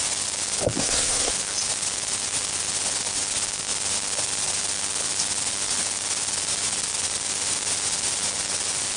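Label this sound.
mouse click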